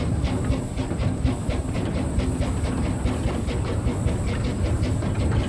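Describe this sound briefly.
The 1924 Wee Georgie Wood narrow-gauge steam locomotive running, with a steady rapid chuff of steam and hiss and the clatter of the wheels on the rails.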